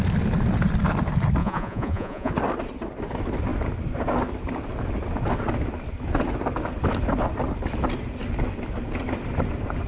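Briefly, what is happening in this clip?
Mountain bike running fast downhill on a dirt trail: wind buffeting the microphone, tyres on dirt, and the bike's chain and frame clattering irregularly over bumps.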